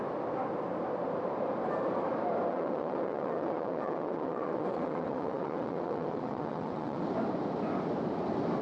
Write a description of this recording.
Recording from outside pet care facility next door to the Chicago Artists Coalition where my studio was located.